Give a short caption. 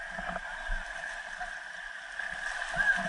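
Sea surf washing and gurgling over mussel-covered shoreline rocks.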